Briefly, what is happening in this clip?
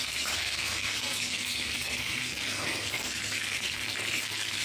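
Green chillies sizzling in hot oil in a kadhai, stirred with a spatula; the frying hiss grows steadily louder.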